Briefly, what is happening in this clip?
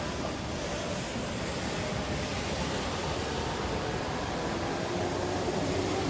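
Outdoor background noise with traffic and faint distant voices.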